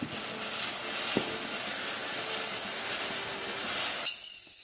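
TNT Old Glory fountain firework spraying sparks with a steady hissing crackle. About four seconds in, a whistler in the fountain lets out a loud high whistle that falls slightly in pitch and cuts off suddenly less than a second later.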